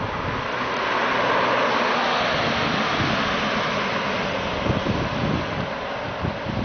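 Lamborghini Diablo's V12 running as the car drives past: a broad roar that swells about one and a half seconds in and then slowly fades, with wind buffeting the microphone.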